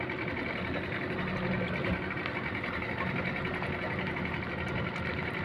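Fishing boat's engine running steadily with an even mechanical whir.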